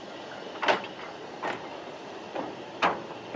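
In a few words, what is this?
steam locomotive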